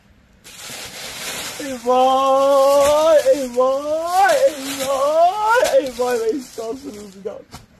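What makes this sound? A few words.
human voice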